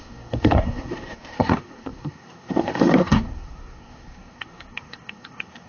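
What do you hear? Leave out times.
Knocks and plastic rattles from handling a blend door actuator and dash parts inside a pickup's cab.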